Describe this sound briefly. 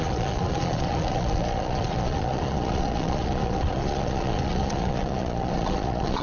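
A metal ladle stirring and scraping fried rice around a steel wok over a steadily running gas burner, with a few sharper clanks of the ladle against the wok.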